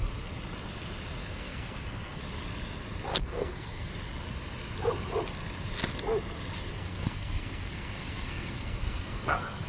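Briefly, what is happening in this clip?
Steady wind rumble and hiss on the microphone.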